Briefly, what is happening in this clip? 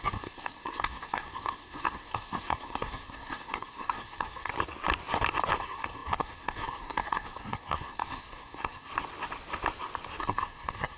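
Mountain bike riding over a rough dirt and mud forest track: a steady rolling rush from the tyres, broken by frequent irregular knocks and rattles as the bike hits bumps.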